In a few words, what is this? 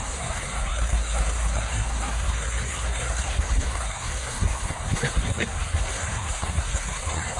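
ambient noise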